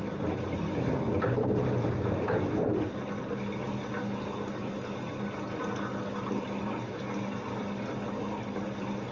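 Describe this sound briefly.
LG F10A8HDS5 front-loading washing machine washing a load of denim: steady water sloshing in the turning drum over a faint motor hum.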